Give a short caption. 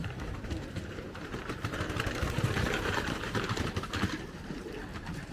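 A motor vehicle passes.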